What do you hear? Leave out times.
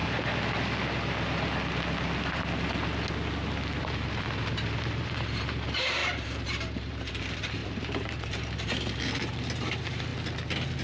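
Pickup truck engine idling with a steady low hum, under a scatter of light crackles and crunches.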